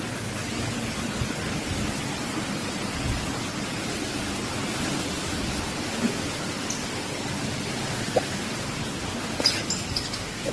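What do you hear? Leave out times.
Steady splashing of a small waterfall spilling from a spout into a fish pond.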